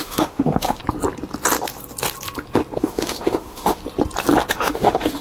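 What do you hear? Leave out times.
Close-miked chewing and crunching of raw marinated shrimp, the shells cracking between the teeth in dense, irregular clicks, with wet sucking at the shrimp.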